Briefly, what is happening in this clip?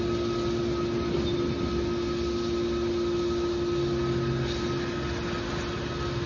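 Hydraulic scrap metal baler running: the steady hum of its hydraulic power unit as the cylinders swing the hinged lid.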